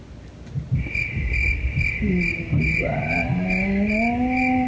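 A high chirping tone pulsing evenly about twice a second, starting about a second in. From about two seconds in, a person's voice holds a long, slowly rising 'hmm'.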